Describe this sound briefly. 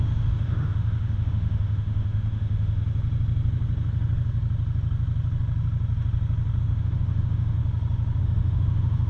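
Cruiser motorcycle engine running steadily at low speed, a continuous low rumble heard from the rider's seat.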